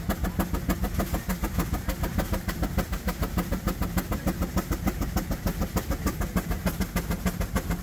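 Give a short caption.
Antique engine running with a steady, even beat of exhaust pulses over a low hum.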